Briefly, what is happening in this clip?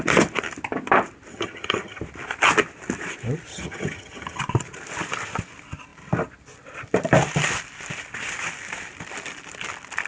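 A white cardboard shipping box being opened by hand and its packaging handled: a run of sharp scrapes, taps and rustles. Later, a plastic bubble-wrap bag crinkles as it is fumbled at and pulled open.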